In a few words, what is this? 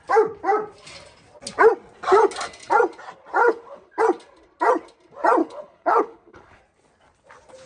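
dog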